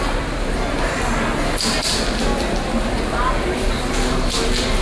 行天宮, Taipei City - Walking in the temple
Walking in the temple, Environmental sounds
Binaural recordings